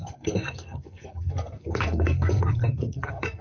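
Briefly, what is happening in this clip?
Metal forks and a wooden spoon clinking and scraping against glass bowls of noodles in many short, irregular clicks, with chewing mixed in between.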